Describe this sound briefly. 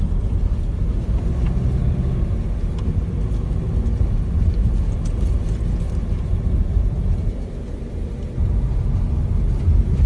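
Car cabin noise while driving on an unpaved, snowy mountain road.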